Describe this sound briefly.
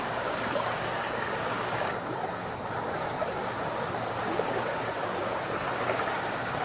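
Steady rush of flowing stream water.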